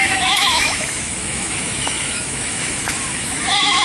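A goat bleating in short, wavering calls: one about half a second in and another near the end.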